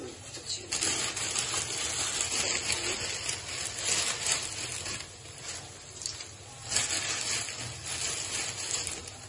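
Pot of water at a boil on a gas stove, a steady bubbling hiss, as noodles are pushed down and stirred into it by hand, with a few light clicks.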